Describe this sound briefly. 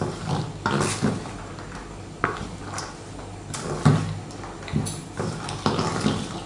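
A spatula stirring and tossing salad in a stainless steel bowl: irregular knocks and scrapes of the spatula against the metal.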